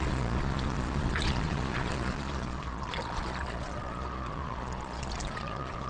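Kayaks being paddled on open river water: a steady low rush of water and air on the microphone, with short splashes and drips from the paddle blades. From about three seconds in, a faint wavering tone sounds in the background.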